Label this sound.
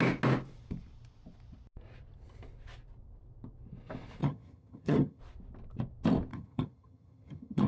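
wood knock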